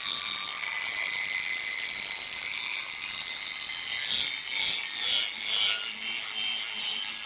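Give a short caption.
Small power sander with a foam-backed sanding disc wet-sanding a plastic motorcycle headlight lens: a steady, high-pitched gritty hiss of abrasive on plastic that swells and eases as the pad is pressed and moved. This is the sandpaper step that cuts away the yellowed, scratched surface of the lens.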